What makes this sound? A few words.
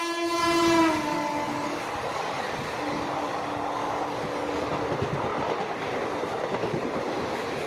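train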